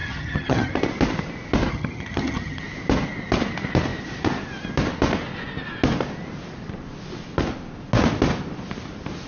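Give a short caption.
Fireworks display.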